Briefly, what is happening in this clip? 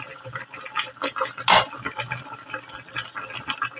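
Crabs and greens simmering in coconut milk in a wok: soft bubbling and crackling, broken by a few sharp clicks and knocks of a utensil against the pan.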